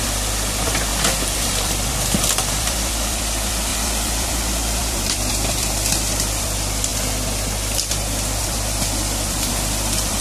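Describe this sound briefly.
Muddy stream water rushing steadily through a fresh breach in a beaver dam, with an excavator's engine running low underneath. A few short sharp clicks and cracks stand out here and there.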